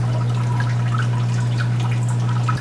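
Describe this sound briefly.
Water trickling and dripping in a planted paludarium, many small drips scattered throughout, over a steady low hum whose level steps down a few times.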